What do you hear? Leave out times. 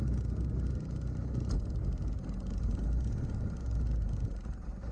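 Small Tohatsu outboard motor running steadily at low speed, a continuous low rumble.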